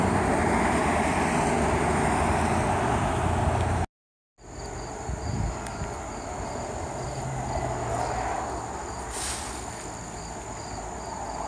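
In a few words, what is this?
insects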